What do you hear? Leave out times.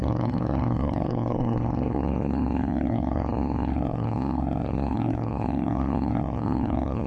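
Harley-Davidson Forty-Eight's air-cooled 1200 cc Evolution V-twin running through a Vance & Hines aftermarket exhaust, holding a steady, unchanging engine speed.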